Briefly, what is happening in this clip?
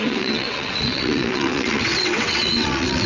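A flock of domestic pigeons cooing, several birds overlapping in a continuous low warble, with high chirps now and then.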